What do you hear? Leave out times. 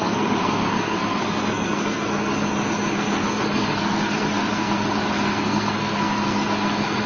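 John Deere 6155M tractor's diesel engine idling steadily.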